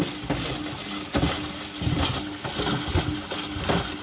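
Old Samsung front-loading washing machine tumbling sneakers in rinse water with fabric softener: irregular sloshing and thuds, a couple a second, as the shoes drop in the drum, over a steady low hum.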